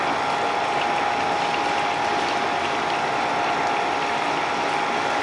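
A pot of squid adobo in ink sauce simmering: a steady bubbling hiss, with a steady hum underneath.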